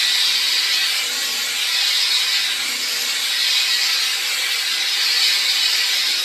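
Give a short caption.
Cordless drill spinning a polishing pad with rubbing compound against a plastic headlight lens.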